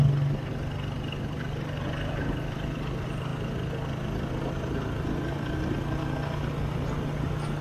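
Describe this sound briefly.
Engine of the vehicle carrying the camera running steadily at cruising speed, a low even hum.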